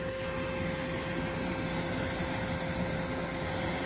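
Uproot Clean pet grooming vacuum running steadily with a constant hum and whine, sucking hair through its hose as the deshedder head is drawn through an old English bulldog's short coat, with a few brief brushing strokes.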